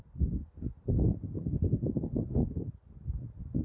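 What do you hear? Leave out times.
Wind buffeting the microphone in irregular gusts, a low rumble that comes and goes.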